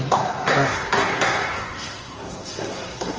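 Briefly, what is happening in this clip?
Table tennis rallies: the celluloid ball clicking off rubber-faced paddles and bouncing on the tabletop in quick alternation. The rallies come in several bursts with short pauses between, in a reverberant hall.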